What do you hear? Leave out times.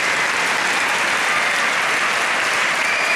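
Large audience applauding steadily after an orchestral performance, with dense, even clapping that neither builds nor fades.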